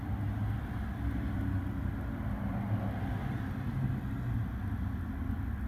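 A steady low engine rumble, unchanging throughout.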